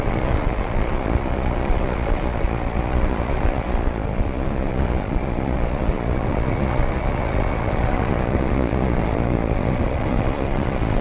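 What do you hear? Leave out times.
KTM 390 Adventure motorcycle being ridden: a steady, loud rush of wind and engine noise that holds even throughout.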